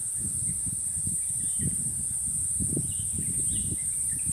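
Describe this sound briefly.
Insects shrilling in one steady, high-pitched drone, with wind gusting on the microphone in irregular low rumbles and faint scattered bird chirps.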